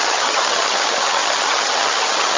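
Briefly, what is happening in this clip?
Mountain stream water rushing steadily over a rocky riffle.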